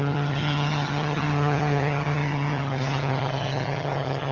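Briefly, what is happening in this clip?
Ford Ranger 3.2 five-cylinder turbodiesel running through a straight-through exhaust with only a chrome-tipped pipe and no muffler. The engine note climbs and holds steady several times as the truck accelerates, dropping back when the driver eases off.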